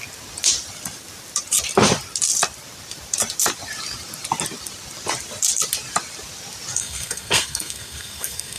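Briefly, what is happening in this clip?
Knife cutting through food by hand: irregular sharp clicks, snips and short crunches, a few louder cuts standing out against near quiet.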